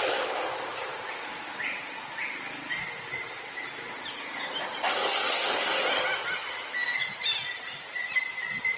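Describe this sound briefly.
Outdoor natural ambience.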